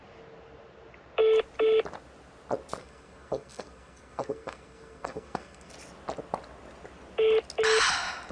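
A phone call on hold heard through the phone's speaker: a short double beep about one and a half seconds in and again about seven and a half seconds in, with faint clicks on the line. A loud rushing hiss comes just after the second double beep.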